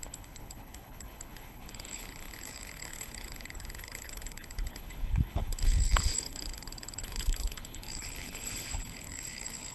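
Shimano Soare C2000PGSS spinning reel being wound in a steady retrieve, with fine ticking early on and a few soft handling knocks about five to six seconds in.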